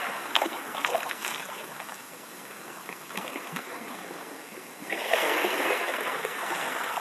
Lapping waves of the sea, Russia, The White Sea. - Lapping waves of the sea
Lapping waves of the sea.
Легкий плеск волн.